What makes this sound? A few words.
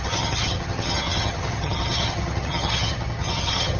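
hand saw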